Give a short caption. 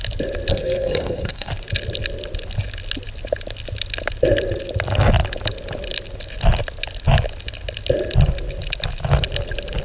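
Muffled underwater water noise, recorded with the camera just below the surface: water sloshing and bubbling against the camera, with irregular dull thumps.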